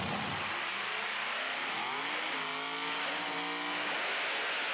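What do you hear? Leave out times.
Mega truck engines revving hard and loud under load in a tug of war, the pitch surging up and down again and again, over the hiss of spinning tyres.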